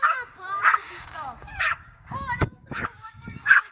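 A dog barking: several short barks spaced about a second apart.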